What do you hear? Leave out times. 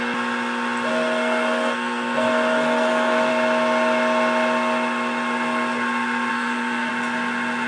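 Grizzly G0704 milling machine spindle starting up.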